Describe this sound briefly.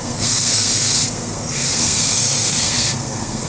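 Aerosol spray paint can hissing in on-and-off bursts of varying length as paint is sprayed onto a wall in sweeping strokes.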